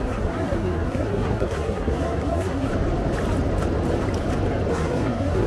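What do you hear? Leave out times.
Tour boat's engine running steadily on the river, a constant low drone.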